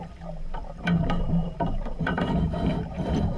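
Metal scaffold tubing clicking and knocking underwater as a scuba diver handles aluminium cross-bracing pipes: a few sharp ticks spaced about a second apart over a steady low hum.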